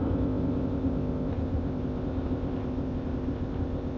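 Enstrom helicopter in steady flight: a constant drone of engine and rotor with an even hum that holds one pitch.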